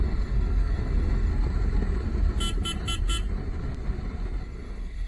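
Riding a motorcycle through town traffic: a steady low rumble of engine and road, recorded through a GoPro in its closed housing. About two and a half seconds in, a vehicle horn beeps four times in quick succession.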